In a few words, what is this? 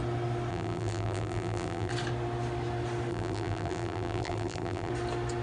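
plastic cup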